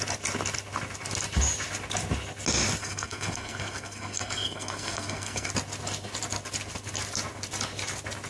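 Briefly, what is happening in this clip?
Siberian husky gnawing and crunching a hard stick-shaped chew treat, a run of small clicks and crackles from teeth on the treat, with two sharp knocks far apart.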